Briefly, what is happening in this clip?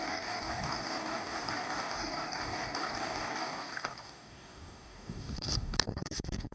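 Honda 8 hp two-cylinder four-stroke outboard idling steadily with its lower unit in a tub of water.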